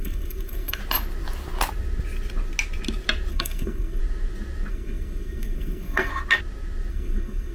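Small personal items (a wallet, a phone, a hard compact case) being handled and set down on a wooden tabletop: scattered light clicks and taps, with two sharper clicks close together near the end, over a faint steady hum.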